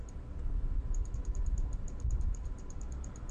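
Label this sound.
computer mouse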